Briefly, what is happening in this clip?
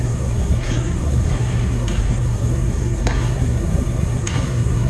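A bean bag repeatedly tossed up and caught on a table tennis paddle.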